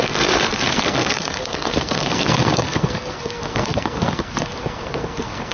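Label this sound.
breathing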